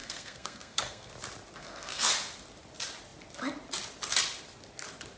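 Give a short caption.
Gift-wrapping paper rustling in irregular short, quiet handfuls as a small wrapped present is handled and opened.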